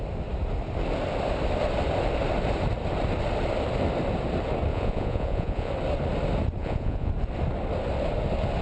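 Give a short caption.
Airflow buffeting a GoPro microphone in paraglider flight.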